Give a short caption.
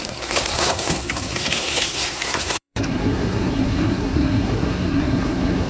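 Outdoor noise with rustling and scattered clicks.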